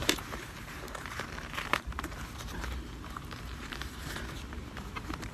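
Leather jacket being handled and shifted on a sewing table: soft rustling, with sharp clicks right at the start and about one and a half seconds in.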